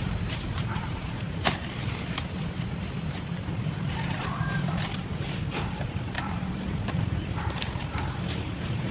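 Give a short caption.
Insects drone in a steady, high-pitched chorus, with a thinner high tone that comes and goes.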